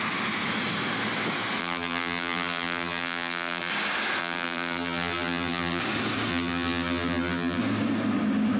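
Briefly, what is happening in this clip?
Boeing 777 freighter's twin GE90 turbofan engines at taxi power: a steady jet rumble with a thin high whine, growing louder as the aircraft taxis up and passes close by.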